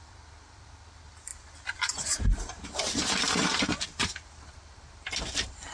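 Handling noise from fitting parts onto a plastic-bodied RC crawler truck: rustling with light clicks and one knock, starting about one and a half seconds in, then a short run of clicks near the end.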